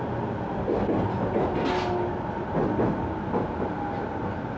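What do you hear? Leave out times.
JR 209 series electric train slowing down.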